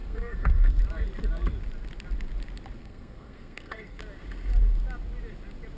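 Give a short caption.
Wind rumbling on the microphone in gusts.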